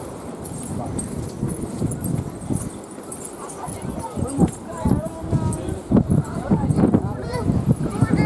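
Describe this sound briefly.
People's voices talking and calling over irregular knocks and footsteps on a stone platform.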